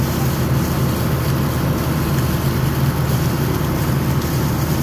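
Water gushing steadily out of a 50 hp submersible well pump's discharge pipe and splashing into a dirt irrigation furrow.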